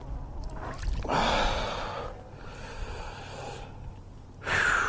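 Two heavy breaths out by the angler, one about a second in and a louder, sigh-like one near the end.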